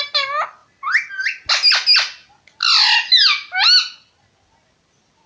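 Indian ringneck parakeet calling in a quick string of short chattering notes that swoop up and down in pitch, falling silent about four seconds in.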